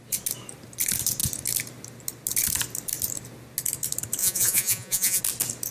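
Typing on a computer keyboard: runs of quick key clicks with short pauses between them.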